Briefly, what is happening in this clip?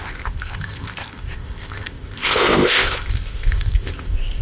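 A hooked fish thrashing and splashing at the water's surface close to the bank, in several bursts.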